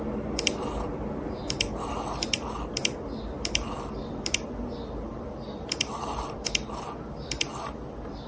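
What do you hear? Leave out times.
Light, sharp clicks, singly and in quick pairs at irregular intervals, over a steady low hum.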